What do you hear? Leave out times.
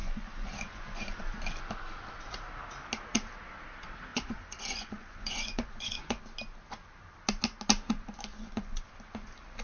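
A hand screwdriver driving screws into a metal graphics-card heatsink, with runs of quick light clicks and metal handling noise.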